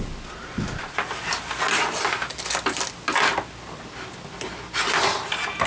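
A few faint, brief rubbing and handling noises as a cotton swab wipes parts of a VCR's tape transport mechanism.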